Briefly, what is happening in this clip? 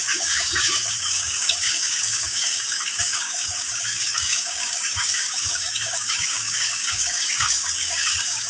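Water dripping and trickling from a mossy rock overhang into a shallow pool: a steady gurgling hiss dotted with many small, irregular drip ticks.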